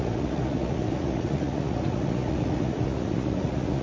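Steady cabin noise of a Boeing 737 in flight: an even, low rush of engines and airflow, with no change in pitch or level.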